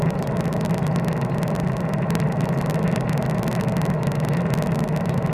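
Airliner cabin noise in cruise flight: a steady low drone of jet engines and rushing air, heard from inside the cabin by a window.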